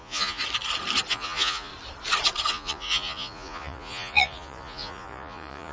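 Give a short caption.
Hand digging tool scraping and rasping through soil and dry leaf litter in irregular bursts of short strokes with brief pauses.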